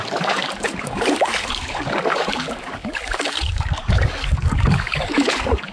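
Aquabound Sting Ray carbon double-blade paddle stroking through lake water from a canoe: irregular splashes and drips off the blades, with a low rumble over the second half.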